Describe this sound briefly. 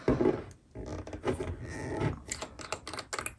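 Small objects and foil packaging handled on a tabletop.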